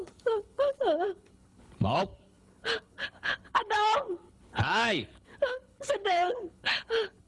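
A woman sobbing and wailing in short, broken cries with gasping breaths between them; one longer wail about four and a half seconds in rises and then falls in pitch.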